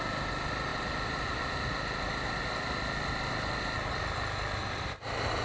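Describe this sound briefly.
Motorcycle engine running steadily at low road speed, heard from the rider's seat with wind and road noise.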